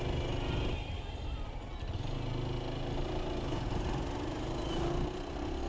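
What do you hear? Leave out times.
Lifan KPR 165 single-cylinder motorcycle engine running under way, its pitch shifting with the throttle, heard from the rider's seat.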